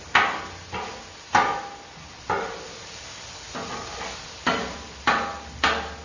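Metal spatula chopping and scraping diced chicken on a hot flat-top griddle, striking the steel surface about eight times at an uneven pace of roughly once a second, each strike with a short metallic ring. A steady sizzle of the chicken cooking runs underneath.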